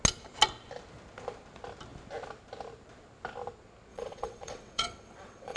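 Spanner working the nut on a threaded-rod bush puller, drawing a king pin bush into its bore: two sharp metal clicks in the first second, then short creaking clicks about twice a second as the nut is turned in small strokes.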